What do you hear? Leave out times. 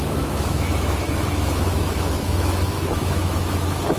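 Motorboat engine running steadily under way, a constant low rumble mixed with wind buffeting the microphone and water rushing past the hull.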